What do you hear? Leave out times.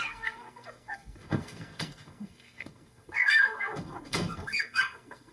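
Young Labradoodle puppies, not yet weaned, whimpering and yipping in short high calls.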